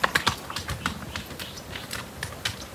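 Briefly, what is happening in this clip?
Irregular crackling and clicking of dry brush and twigs, with hooves knocking on stones, as a horse is ridden through scrub on rocky ground.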